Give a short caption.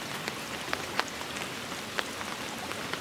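Steady, moderate rain, not very heavy, with many sharp drop ticks scattered through it.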